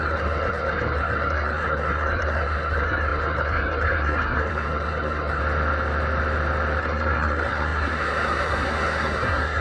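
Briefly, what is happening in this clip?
Paramotor engine and propeller running steadily in flight, a constant drone with a high whine.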